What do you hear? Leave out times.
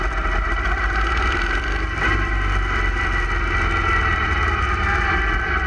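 Motorcycle engines running as a group of bikes rides slowly through town, with a heavy, steady low rumble. The engine pitch rises and falls a few times as the throttle opens and closes.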